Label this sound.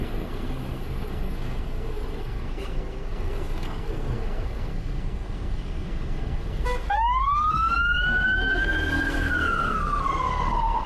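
siren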